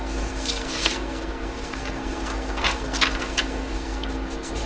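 Paper and trading cards being handled on a tabletop: a few short, scattered rustles and scratches, over a faint steady hum.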